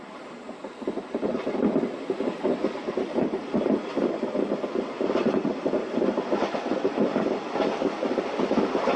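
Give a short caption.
Fireworks barrage.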